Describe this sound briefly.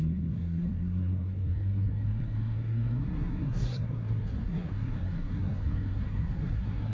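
Mitsubishi Lancer's 1.6-litre 4G18 four-cylinder engine under way.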